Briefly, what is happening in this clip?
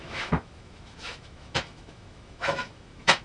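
Cut wooden boards being handled and stacked on a workbench: a scattering of sharp wooden knocks and clacks, about half a dozen loud ones, with softer sliding and shuffling between them.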